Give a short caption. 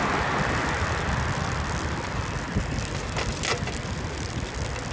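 Riding noise from a camera mounted on a moving bicycle: steady wind and tyre rumble on the paved path, with sharp rattles and knocks several times as the bike goes over bumps.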